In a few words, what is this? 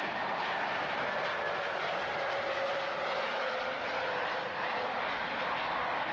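jet engine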